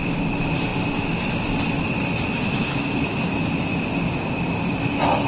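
Steady chorus of crickets and other insects, several high tones held without a break. About four and a half seconds in there is a brief soft sound.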